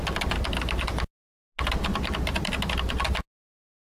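Fast typing on a computer keyboard, a rapid clatter of key clicks in two bursts of about a second and a half each, with a short pause between.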